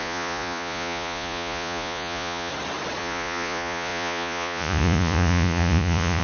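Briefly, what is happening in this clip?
Flash floodwater rushing through a street in a steady, even rush of water noise, with heavy rain.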